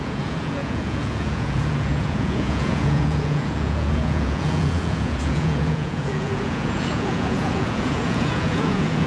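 Steady road-traffic noise with a low vehicle rumble that swells in the first half and then eases off.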